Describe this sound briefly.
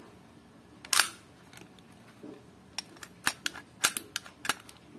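Sharp clicks and knocks from handling a WE Glock 18C airsoft pistol and its magazine over the box's pulp tray.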